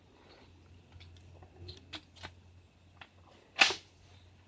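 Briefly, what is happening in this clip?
Scattered clicks and clacks of a Benelli M2 semi-automatic shotgun being handled.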